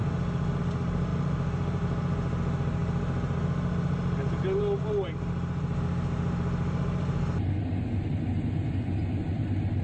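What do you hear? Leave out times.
Engine running steadily, heard from inside a vehicle cab.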